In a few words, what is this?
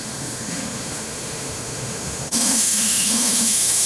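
faucet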